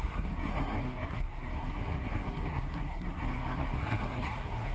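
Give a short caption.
1985 Porsche 911's air-cooled flat-six running hard at racing speed, its pitch climbing slowly through each gear and falling back at the shifts.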